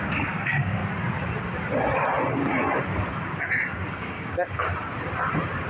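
Busy street-side ambience: a steady wash of traffic noise with a low hum, and indistinct voices of people talking nearby.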